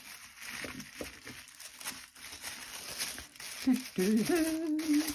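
White tissue paper crinkling and rustling as hands unfold it to unwrap a package. About four seconds in, a person's drawn-out voiced sound takes over as the loudest thing.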